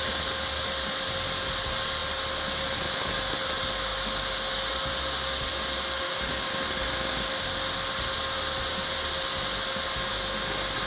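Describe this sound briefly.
Electric drill spinning the abrasive wheel of a piston ring filer.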